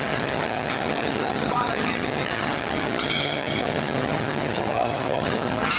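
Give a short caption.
Semi tractor's diesel engine running steadily in a large hall.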